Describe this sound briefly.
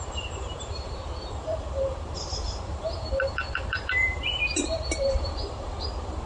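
Woodland birds chirping and calling.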